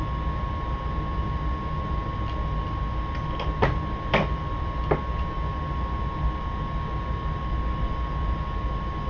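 Steady workshop hum with a constant tone. About three and a half to four and a half seconds in come three sharp metallic clicks from a single-stage reloading press being cycled, belling the mouth of a .44 Magnum brass case in the expanding die.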